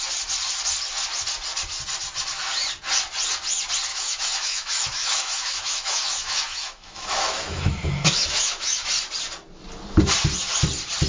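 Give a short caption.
A brush scrubbing emulsion remover into the mesh of a screen-printing screen to strip the old stencil: fast, scratchy back-and-forth strokes with a few short pauses.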